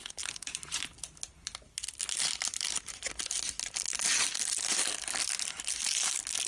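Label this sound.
card pack wrapper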